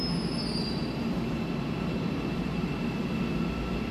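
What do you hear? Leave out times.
Seoul Line 4 subway train pulling out of the station: a steady rumble of wheels on rail, with the electric traction motors' whine rising slowly in pitch as it gathers speed.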